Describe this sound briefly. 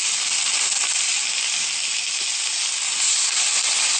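Raw chicken pieces sizzling loudly in hot oil with browned onions and curry powder in a nonstick frying pan.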